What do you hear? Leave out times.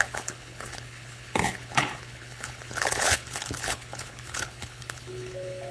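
Plastic packaging of sliced Muenster cheese crinkling in irregular bursts as slices are peeled out of the pack by a plastic-gloved hand.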